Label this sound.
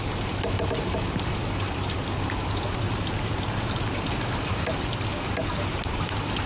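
rain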